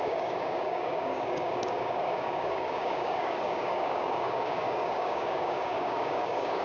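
Beijing subway train running at speed, heard from inside the car: a loud, steady noise of the train in motion.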